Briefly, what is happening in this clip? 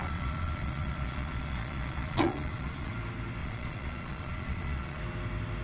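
Boom truck's engine running steadily to drive the knuckle-boom crane, with a steady whine over it and a few sharp knocks and clanks as the crane handles a load of wood joists.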